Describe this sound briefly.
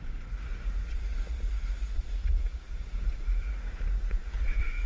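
Wind buffeting a skier's camera microphone in a low, gusting rumble, with the faint hiss of skis sliding on packed snow.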